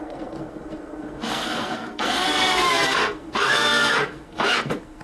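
Cordless drill/driver driving screws into a pine board corner joint: four runs of the motor whine, the two loudest between about two and four seconds in, and a brief final burst as a screw seats.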